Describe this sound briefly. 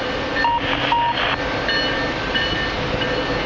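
Canadian Pacific freight train approaching from a distance: a steady rumble from the locomotives and cars.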